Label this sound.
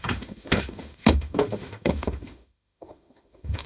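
metal roof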